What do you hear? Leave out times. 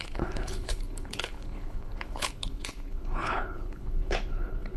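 Close-up eating of langoustine: many sharp cracks and clicks of shell being broken and bitten, with chewing in between.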